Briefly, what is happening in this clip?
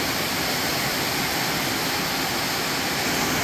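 Heavy rain pouring down: a loud, steady hiss of falling water.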